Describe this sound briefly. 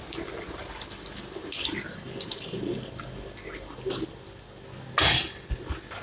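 Wooden spatula stirring and scraping a thick paste frying in oil in a wok, with faint sizzling and scattered light taps.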